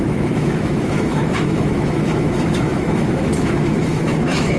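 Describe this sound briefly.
Steady low room rumble with a few scattered light clicks and rustles, like small plastic parts, plastic bags and paper being handled at a table.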